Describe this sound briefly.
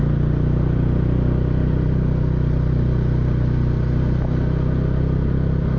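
Bajaj Dominar 400's single-cylinder engine running steadily under way.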